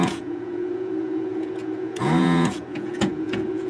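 Handheld vacuum desoldering gun's built-in pump, triggered twice to suck solder off a board joint: two short buzzes of about half a second each, at the start and about two seconds later, each rising in pitch as the pump spins up, over a steady low hum.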